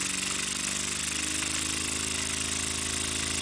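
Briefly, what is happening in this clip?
Weeden toy steam engine running at high speed.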